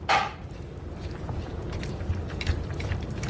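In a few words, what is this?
plate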